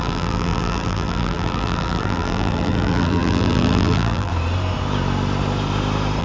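Triumph Bonneville T100's parallel-twin engine, fitted with aftermarket exhausts, pulling away with the revs climbing steadily. The revs drop sharply about four seconds in at an upshift, and the engine then runs on steadily at lower revs.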